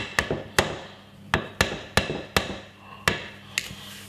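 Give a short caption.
Wooden spoon beating butter and sugar in a glass mixing bowl.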